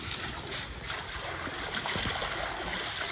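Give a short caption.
Shallow pond water sloshing and splashing as men wade and handle a seine net full of weeds.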